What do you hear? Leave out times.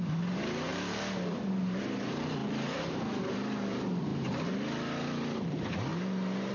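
Rock buggy engines revving hard up and down, again and again, as the buggies climb a rocky trail under load.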